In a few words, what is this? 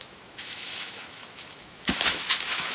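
plastic wrap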